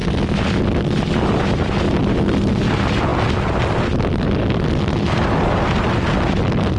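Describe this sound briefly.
Heavy wind buffeting the microphone while riding a Harley-Davidson V-Rod at steady road speed, with the drone of its liquid-cooled V-twin engine running steadily underneath.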